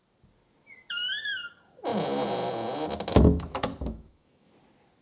Soundscapes > Indoors
Creaking wooden door v03
Door, Room, Wooden